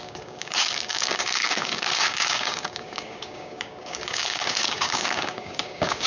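Foil wrapper of a trading-card pack crinkling as it is torn open and the cards are pulled out, in two spells of crackling, about a second in and again past four seconds.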